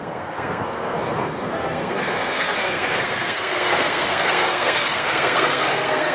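COASTER bilevel commuter train passing close at speed: its wheels run on the rails with a steady rushing rumble that grows louder from about halfway through as the cab car draws near. A faint high ringing rides over the rumble near the end.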